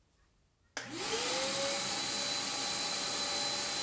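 A shop vac on the band saw's dust port switches on about a second in, together with the Craftsman 10-inch band saw; a whine rises as the motors spin up, then settles into a steady rush of air. The vacuum is louder than the saw itself.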